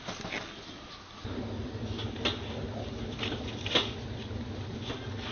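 Light clicks and knocks of split firewood and a plant pot being handled on a metal-framed firewood rack, a few separate knocks with the sharpest about three and a half seconds in, over a low steady hum that starts about a second in.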